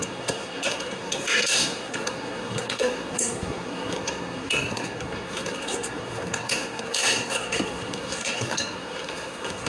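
Metal parts of a microwave oven magnetron clinking and knocking as it is pulled apart by hand: scattered sharp clicks, with louder clanks about one and a half seconds in and again past the middle.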